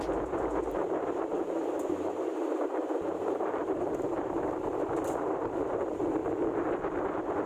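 Wind buffeting the microphone while riding on a motorbike: a steady, loud rushing noise.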